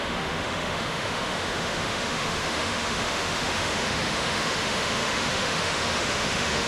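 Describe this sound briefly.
River water pouring over a concrete weir: a steady, even rush of falling water.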